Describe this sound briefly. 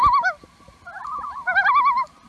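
Common loons calling: wavering tremolo calls in irregular bursts.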